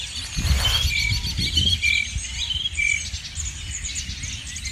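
Birds calling outdoors: short, clear whistled notes repeated every half-second or so, among many quick chirps, over a low rumbling background. There are a couple of dull thumps in the first two seconds.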